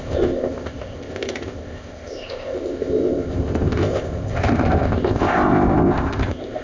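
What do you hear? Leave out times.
Pigeons cooing with low, repeated warbling coos.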